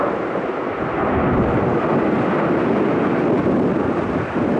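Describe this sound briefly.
Jet airliner engine noise, a loud, steady rushing roar.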